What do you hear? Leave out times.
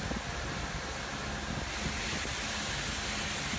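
Chencan 1325 CNC router standing by or jogging under handheld-controller setup, giving a steady machine hum with a few steady whining tones.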